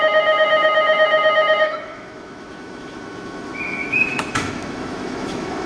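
Electric platform bell ringing with a fast, even trill for about two seconds, then stopping. A brief high tone follows a couple of seconds later, then a sharp knock.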